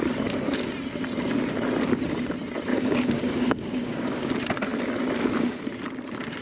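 Mountain bike riding fast down a dirt trail: steady tyre noise over dirt and leaves, with rattles, clicks and knocks from the bike over bumps, a sharp knock about three seconds in.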